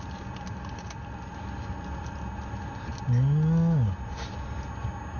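A person making one drawn-out 'mmm' of enjoyment while eating, about three seconds in, its pitch rising and then falling. It sits over a steady low hum.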